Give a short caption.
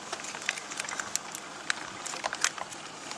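Rhinoceros grazing at close range: irregular sharp crunches and snaps as it tears and chews grass.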